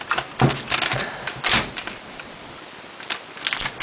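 Irregular light clicks and knocks as a long knife is pressed and worked down through a soft cake of cold-process soap, with a short quiet pause in the middle.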